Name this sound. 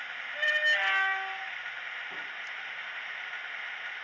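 model train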